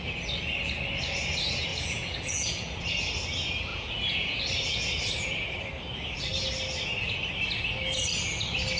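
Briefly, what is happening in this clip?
Dawn chorus: several songbirds singing and calling over one another without a break, over a steady low rumble.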